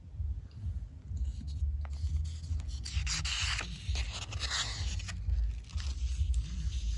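Paper pages of an old newsprint comic book being handled by hand, rubbing against the palm and then turning. The dry rustle starts about a second in and is loudest in the middle.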